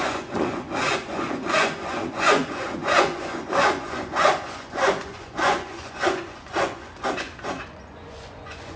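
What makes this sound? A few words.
handsaw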